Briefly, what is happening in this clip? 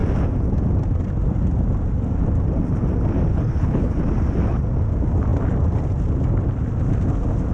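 Adventure motorcycle's engine running at a steady pace while riding off-road, with wind buffeting the microphone throughout.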